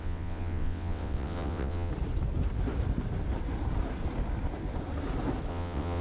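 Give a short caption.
Steady wind rush on the camera microphone of a fatbike riding along a snowy trail.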